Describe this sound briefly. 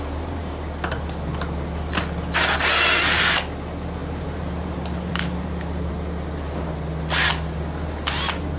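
Total TDLI20025 20 V cordless drill-driver driving self-drilling hex-head screws into a steel tube.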